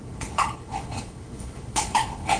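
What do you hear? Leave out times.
Spoon scraping and tapping tomato paste out of a small metal can.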